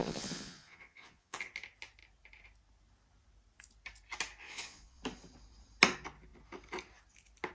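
Hands handling small fishing tackle: a hook, a swivel and stiff chod line, with a knot-puller tool picked up while pulling a half blood knot tight. A brushing sound at the start, then scattered light clicks and taps.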